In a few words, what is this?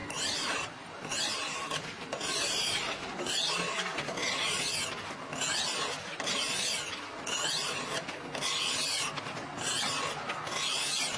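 hand filing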